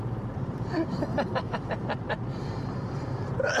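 Steady low rumble of a car's engine and tyres heard inside the moving car's cabin. About a second in, a short run of quick breathy laugh pulses.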